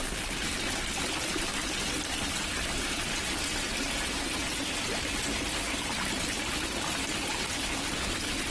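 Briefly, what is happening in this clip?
Water fountain splashing and trickling steadily into a pool, a continuous even rush of falling water with a slightly louder splash now and then.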